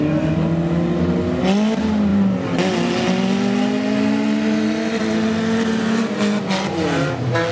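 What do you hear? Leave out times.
Several old race cars' engines revving up and down at once, their pitches overlapping as they race on the track.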